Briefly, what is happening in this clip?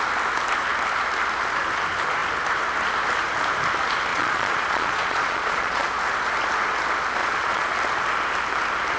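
Crowd applauding steadily in a gym, with hand claps blending into an even patter.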